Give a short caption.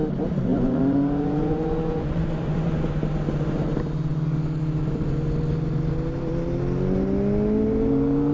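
Motorcycle engine pulling under throttle.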